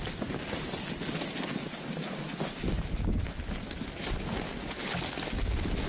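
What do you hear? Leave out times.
Wind rumbling on the microphone in gusts, with many irregular knocks and scuffles.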